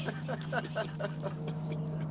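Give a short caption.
Steady low engine drone of a vehicle.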